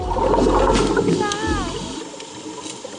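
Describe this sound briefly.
Muffled underwater noise during a scuba dive.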